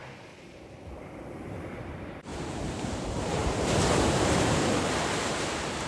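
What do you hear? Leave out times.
Baltic Sea surf breaking and washing up a sandy beach at the waterline.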